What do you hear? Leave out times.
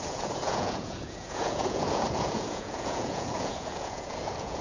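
Wind rushing over the microphone and skis hissing over groomed snow during a downhill run, the noise swelling and fading with the turns.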